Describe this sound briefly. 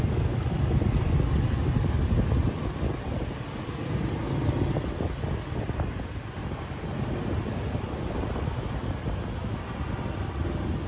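Dense motorbike and scooter traffic moving off together: many small engines running close by, with a steady low rumble from the motorbike being ridden.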